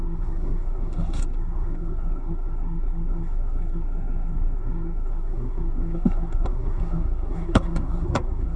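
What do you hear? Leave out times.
Dashcam audio from inside a moving car: a steady low engine and road rumble.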